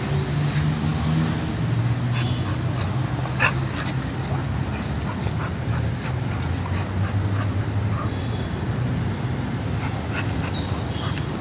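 A German shepherd and an American bully play-fighting: scuffling, with intermittent low play-growls lasting a second or two each. There is a single sharp knock about three and a half seconds in.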